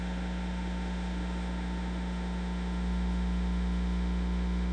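Steady electrical mains hum, a buzz of evenly spaced tones in the sound system's feed, with no voices heard. It gets a little louder about three seconds in.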